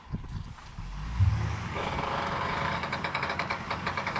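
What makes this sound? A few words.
dump truck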